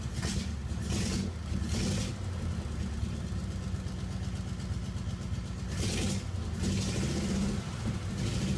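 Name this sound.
race car engine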